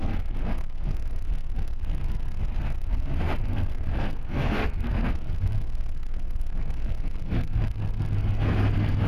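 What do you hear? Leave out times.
Road and engine noise heard from inside a car creeping through a traffic tunnel: a steady low rumble with frequent short thuds.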